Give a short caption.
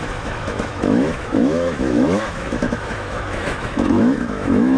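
KTM 300 two-stroke enduro dirt bike being ridden hard on a sandy trail. The engine revs up and falls off again and again as the rider works the throttle and gears.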